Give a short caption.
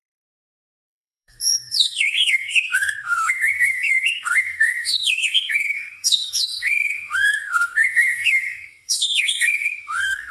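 White-rumped shama singing. It opens with a run of repeated sharp whistled notes and a lone note after a pause.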